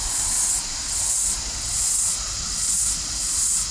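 Insect chorus: a high-pitched shrill drone that swells and fades in a regular pulse, a little more than once a second.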